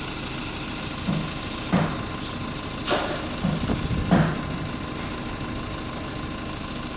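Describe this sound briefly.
A large forklift's engine running steadily at idle, with a scattering of short sharp knocks and clanks as it handles a car on its forks.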